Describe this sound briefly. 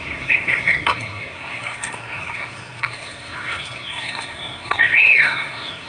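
A hatchet splitting small sticks of kindling.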